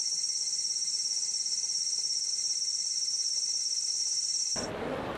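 Cicadas buzzing in a steady, high, sizzling chorus that cuts off sharply about four seconds in, giving way to a duller rushing ambience.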